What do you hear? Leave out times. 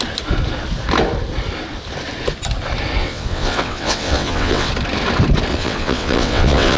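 Giant Trance 29 mountain bike riding over a trail of dry fallen leaves: tyres crunching and rustling through the leaves, with scattered clicks and knocks from the bike over the ground.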